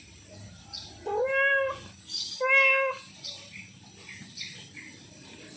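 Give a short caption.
Domestic tomcat in heat meowing to call a female.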